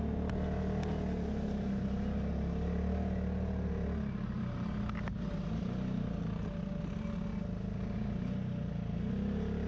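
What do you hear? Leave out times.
An off-road 4x4's engine running steadily at low speed on a rough trail, with a few brief clicks and rattles.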